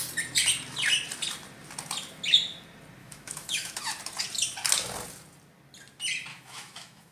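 Budgerigars chirping and chattering in many quick, short high calls that thin out over the last two seconds, with a brief flutter of wings about four and a half seconds in.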